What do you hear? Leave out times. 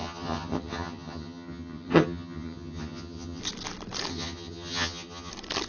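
Plastic wrapping crinkling as a sealed trading-card box is unwrapped and its cardboard flap opened by hand.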